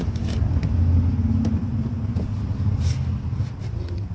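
A rubber heater hose being twisted and worked on its plastic coolant connector by a gloved hand: scattered small clicks and creaks over a steady low hum.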